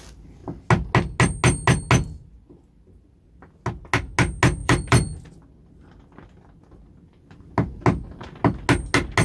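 Wood chisel driven with a hammer, chopping waste out of a routed bowtie inlay pocket towards the marked line. Three quick runs of sharp taps, about five a second, with a faint ringing.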